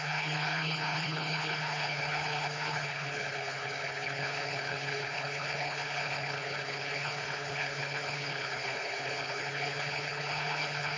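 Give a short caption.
Echo CS-590 TimberWolf two-stroke chainsaw with a 24-inch bar and a new chain cutting through a 35-inch poplar log. The engine holds high revs under load.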